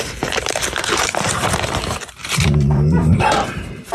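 Paper wrapping of a card pack crinkling and tearing as it is pulled open by hand, in quick irregular crackles, then a brief low hummed voice near the end.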